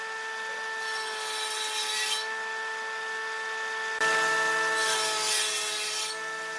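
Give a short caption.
Table saw running with a steady whine while its blade makes repeated short cuts into a wooden block, a row of slots for a joint.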